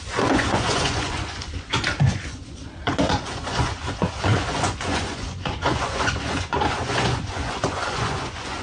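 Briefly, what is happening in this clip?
Hands packing dry sphagnum moss into a clear plastic moss pole tube: irregular rustling and crinkling of the moss, with a few soft knocks from the plastic tube.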